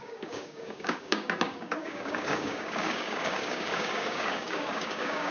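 Hand-cranked manual food chopper being turned to purée tomatoes. There are a few clicks near the start as the lid is seated, then a steady churning from about two seconds in as the blades spin through the wet tomato.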